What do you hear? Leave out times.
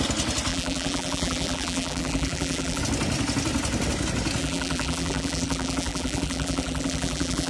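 A Kentavr MB 1010DE-6 walk-behind tractor's single-cylinder diesel engine runs steadily as the machine drives along a frozen, snow-covered track.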